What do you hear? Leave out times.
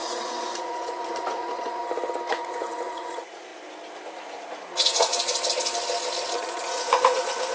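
Engine parts being worked on by hand: a brush scrubbing foamy cleaner on an aluminium engine cover, with small clicks and rubbing.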